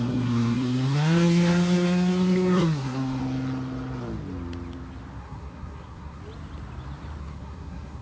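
A motor vehicle's engine revving: its pitch climbs about half a second in, holds for a couple of seconds, then drops back, and the sound fades away over the last few seconds.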